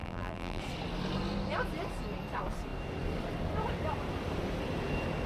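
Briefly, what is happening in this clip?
City street traffic at an intersection: a steady rumble of car and scooter engines idling and pulling away, with faint snatches of passers-by talking.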